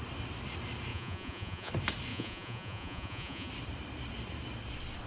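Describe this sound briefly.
Steady high-pitched drone of summer insects, crickets or cicadas. It holds one unbroken high tone.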